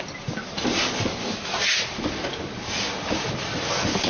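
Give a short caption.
About five short, separate knocks and scrapes of hand tools and wood being handled on a wooden boat under construction.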